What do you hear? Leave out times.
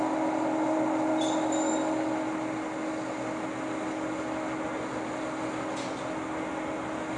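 Lucas model 41 horizontal boring mill running with a steady machine hum.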